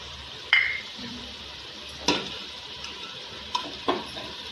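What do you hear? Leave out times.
Steel spoon clinking and scraping against a metal cooking pot while yogurt is spooned into frying chicken masala, over a steady sizzle. About eight sharp clinks.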